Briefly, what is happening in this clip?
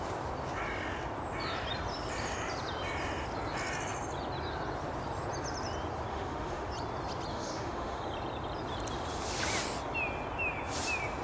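Early-morning birds calling and chirping over a steady low background rumble.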